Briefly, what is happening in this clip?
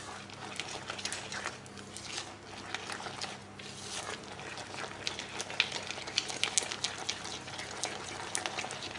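Silicone spatula stirring a thick, gritty paste of butter, icing sugar, egg and chopped pistachios in a glass bowl: an irregular run of soft wet scrapes and clicks against the glass, over a faint steady low hum.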